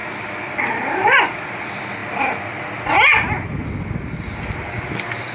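Small puppy giving two short, high yipping barks about two seconds apart, the second louder, in excited play.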